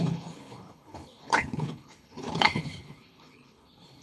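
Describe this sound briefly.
Fired clay bricks clinking and knocking against one another as they are laid onto a stack by hand, in many sharp, irregular strikes, with voices talking in between.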